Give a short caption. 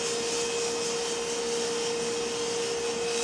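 A stationary woodworking machine running as a walnut board is fed across its table with push blocks.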